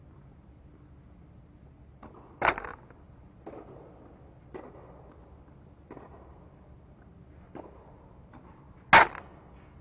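Tennis ball being struck by rackets and bouncing on the court during a rally: a run of sharp pops about a second or so apart, with two much louder hits about two and a half seconds in and near the end, each echoing briefly under the dome.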